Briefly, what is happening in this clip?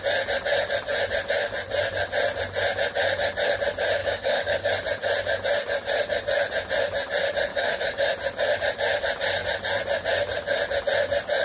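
Jensen 20G model steam engine running steadily on steam from a copper boiler, with a fast, even beat from its cylinder, while it belt-drives a small generator.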